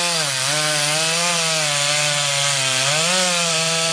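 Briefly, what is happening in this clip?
Ported Stihl MS440 two-stroke chainsaw cutting through a block of oak under load, its engine pitch wavering as the chain bites into the wood.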